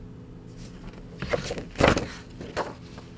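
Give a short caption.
Paper and card being handled for gluing with double-sided tape: scattered rustles, crinkles and light taps.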